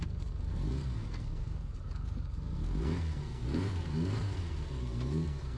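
Reliant Robin three-wheeler's small four-cylinder engine pulling the car along, heard from inside the cabin, its revs rising and falling several times around the middle.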